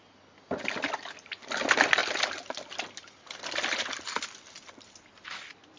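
Ripe tomatoes tumbling from a plastic basket into a basin of water, splashing in three or four bursts, the loudest about one and a half seconds in.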